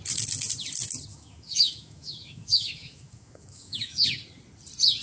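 A songbird giving short, high, downward-sweeping chirps, roughly one a second. A second of loud rustling noise comes near the start.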